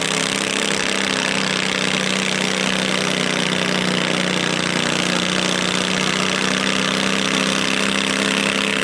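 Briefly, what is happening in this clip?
Stock John Deere garden tractor engine running steadily at an even pitch while it pulls the weight-transfer sled.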